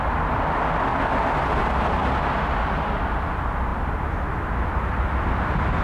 This recording was made using a Zoom H4N. The recorder was positioned under the A38 so echoing traffic can be heard as well as the traffic above. This is one of the crossing points of Devon Wildland- with this level of noise would wildlife use this underpass to cross?...This recording is part of a series of recordings that will be taken across the landscape, Devon Wildland, to highlight the soundscape that wildlife experience and highlight any potential soundscape barriers that may effect connectivity for wildlife.